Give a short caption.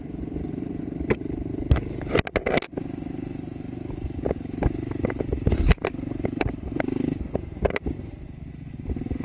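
Dirt bike engine running close up at part throttle on a rough trail, with frequent knocks and clatter as the bike goes over rocks and bumps.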